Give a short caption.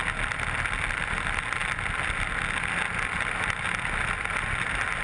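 Intermediate sprint car engine running hard and steadily at racing speed, heard from the driver's helmet camera.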